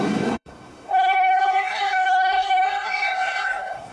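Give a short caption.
Indian Railways locomotive horns, in three cuts.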